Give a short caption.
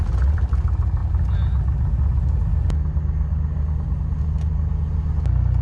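Small propeller plane's piston engine starting up, heard from inside the cabin.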